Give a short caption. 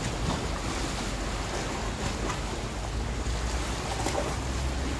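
Wind rumbling on the microphone over a steady wash of choppy water.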